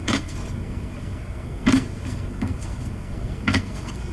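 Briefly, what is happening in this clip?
Hard plastic toploader card holders clacking against each other and being set down on a table.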